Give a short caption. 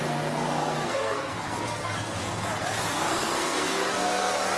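A fire truck's engine running steadily.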